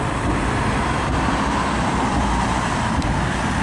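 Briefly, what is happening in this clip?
Southern Class 455 electric train rolling over a steel girder railway bridge.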